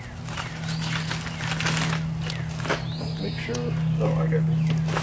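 A bag of granular insecticide being handled and opened, with scattered crinkles and rustles, over a steady low hum that starts about half a second in.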